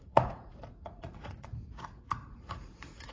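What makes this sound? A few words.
oyster knife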